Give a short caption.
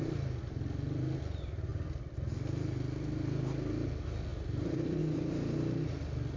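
Motorcycle engine running at low speed, its pitch rising and falling with the throttle.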